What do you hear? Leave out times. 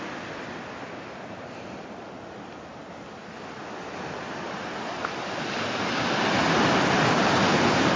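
Ocean surf breaking and washing onto a rocky shore.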